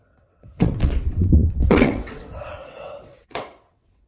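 A series of thumps and knocks: a thump about a second in followed by rumbling, a louder knock about two seconds in, and a short knock near the end.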